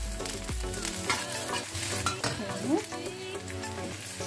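Chopped shallots, garlic and ginger sizzling as they fry in hot oil in a wok, with a metal spatula scraping and stirring them.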